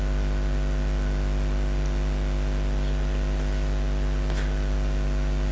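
Steady electrical mains hum with a background hiss in the recording, with a faint click about four and a half seconds in.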